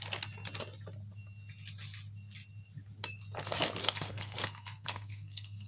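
Two cats eating from plastic bowls: close, irregular chewing and lapping sounds with small crinkly clicks, over a low steady hum.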